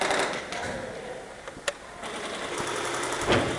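Airsoft rifles firing on full auto in short bursts, a rapid mechanical rattle, with one sharp click about one and a half seconds in.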